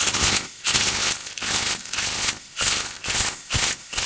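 Impact wrench hammering in repeated short trigger bursts, about two a second, turning the forcing bolt of a harmonic balancer puller to draw the balancer off the LS3 V8's crankshaft snout.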